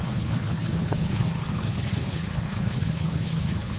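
Steady low rumble with a faint constant hum underneath.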